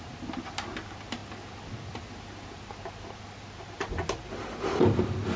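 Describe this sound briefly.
A few short knocks and clunks.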